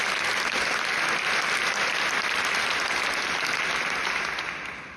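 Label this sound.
audience applause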